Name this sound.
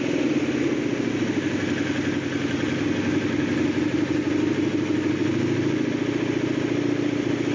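motorcycle engine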